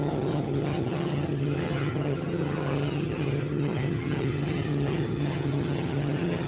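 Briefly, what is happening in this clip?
Dirt bike engines revving up and down over and over, their pitch rising and falling, as the bikes are worked through deep mud.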